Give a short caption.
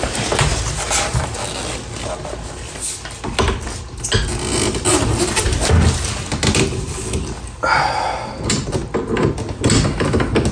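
Hands and a hand tool working PEX radiant tubing onto a threaded fitting on a brass heating manifold. Scattered clicks and knocks among low handling noise.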